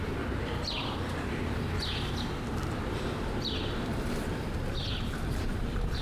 Poschiavo, gehen durch den Ort
gehen durch den Ort von Poschiavo, die steinigen Häuser hallen, der italienische Flair des Graubündens tritt durch